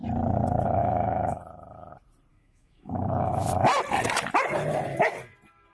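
Two dogs, a yellow Labrador retriever and a black cocker spaniel, growling at each other in a squabble over a bag. First comes one sustained growl of over a second. About three seconds in, a louder, rougher bout of snarling and barking follows as they scuffle.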